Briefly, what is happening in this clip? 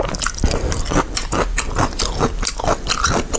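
Close-up eating sounds of whole raw soy-marinated prawns: dense crunching and chewing of the shells and flesh, with a handful of louder, longer sucking sounds as the prawns are sucked at the lips.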